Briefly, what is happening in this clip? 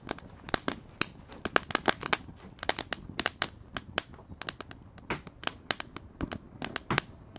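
Split kindling sticks crackling and snapping as they catch fire in a small folding steel wood stove. There are many sharp, irregular pops throughout.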